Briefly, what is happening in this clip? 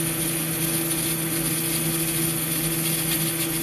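Metal lathe running at a steady speed, its motor and spinning chuck giving a constant hum.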